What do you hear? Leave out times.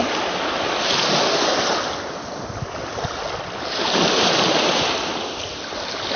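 Surf of the rough Sea of Azov breaking on the shore.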